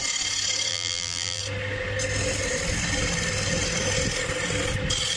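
Wood lathe spinning a wooden disc while a hand-held chisel cuts into its face: a steady scraping hiss of wood being turned over the low hum of the lathe. The high scraping lets up briefly twice, about one and a half seconds in and again past the middle, as the cut eases.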